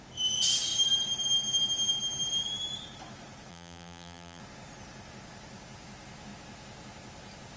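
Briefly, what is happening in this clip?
General Motors G-22 diesel locomotive rolling slowly with its engine running low.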